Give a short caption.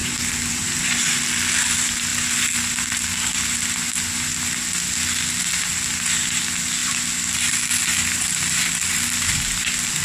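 Takoyaki balls sizzling faintly in a takoyaki pan, a steady hiss with scattered small crackles.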